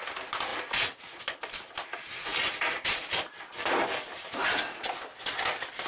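Paper envelope rustling and crinkling as it is handled and pulled free, with a few sharp knocks against a metal worktop.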